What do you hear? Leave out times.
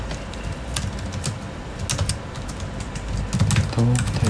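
Computer keyboard typing: scattered, irregular key clicks as a short heading is typed.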